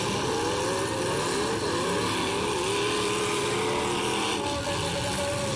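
Several demolition derby cars' engines running loudly and revving, their pitch rising and falling as the cars push against each other.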